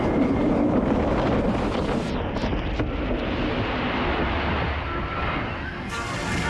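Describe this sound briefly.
Steady rush of water with wind buffeting the microphone, as a water-ride boat travels along its channel.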